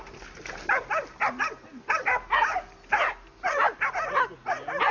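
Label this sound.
dog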